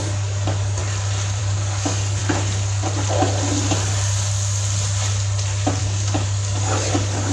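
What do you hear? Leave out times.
Chicken pieces frying with ground spices in a nonstick pan, sizzling steadily while a wooden spatula stirs and scrapes through them.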